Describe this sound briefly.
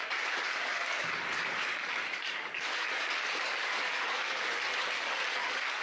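A crowd applauding, many hands clapping at a steady level.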